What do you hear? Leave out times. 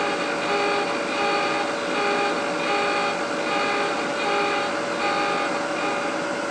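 High-speed rotary cutter of a lathe threading jig, spinning at about 3,000 RPM, running with a steady whine and a rhythmic pulsing as it cuts threads into a turned box piece.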